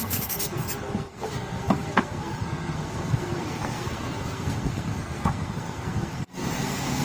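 Steady low rumble of background noise, with a few light knocks and clicks as a cricket bat is moved about on a wooden workbench. The sound drops out sharply for a moment about two-thirds of the way through.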